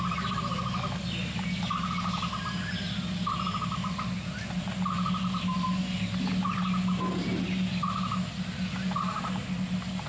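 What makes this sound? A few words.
bird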